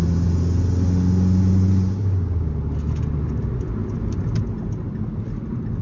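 2013 Mazdaspeed3's turbocharged 2.3-litre four-cylinder, with aftermarket Corksport exhaust and Cobb intake, pulling under full load in fifth gear, heard from inside the cabin. The engine drone builds steadily for about two seconds, then falls away as the throttle is lifted, leaving road and tyre rumble.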